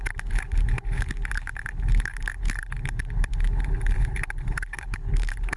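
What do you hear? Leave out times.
Steady wind rumble on the microphone of a camera riding along on a bicycle, with the crackle of tyres rolling over a gravel dirt road.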